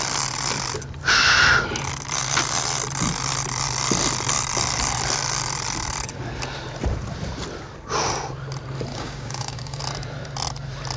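Conventional casting reel clicking as the line is worked against a hooked amberjack, over a steady low hum from the boat's idling engine.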